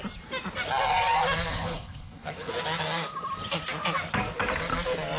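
Domestic geese honking: one loud honk about a second in, then fainter calls, with a sharp click midway.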